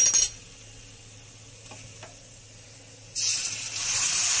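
A brief metallic clatter of utensils, then about three and a half seconds in a loud, steady sizzle starts suddenly as milk is poured from a steel tumbler into the hot roasted atta, ginger and jaggery in the kadhai.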